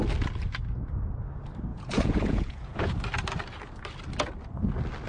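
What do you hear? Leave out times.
Wind buffeting the microphone, with irregular clattering and crackling as plastic duck and goose decoys are handled, their cords pulled, through floating dry reeds at the water's edge.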